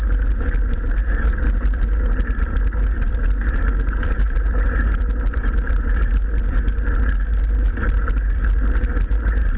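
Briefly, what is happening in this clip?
Steady rumble of a mountain bike riding over a gravel road, with wind buffeting the camera's microphone.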